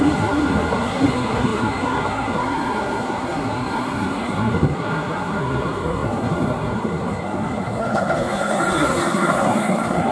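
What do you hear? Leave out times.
Alstom Citadis low-floor tram pulling away from a stop: running noise of wheels on rail.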